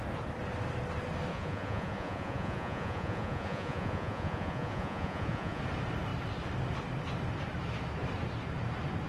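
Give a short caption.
Steam locomotive working a passenger train out over curved pointwork.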